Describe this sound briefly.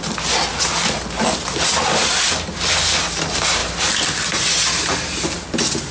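Cardboard box being opened and handled: flaps pulled apart and cardboard rubbing and scraping in irregular rustles.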